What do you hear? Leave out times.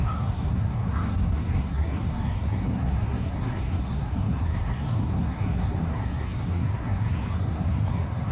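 A cat chewing food, with faint irregular clicks, over a steady high insect drone and repeated short rising chirps.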